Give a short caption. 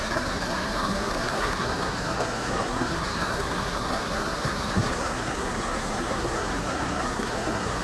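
Creek water rushing steadily where it pours over a low concrete spillway into the pool.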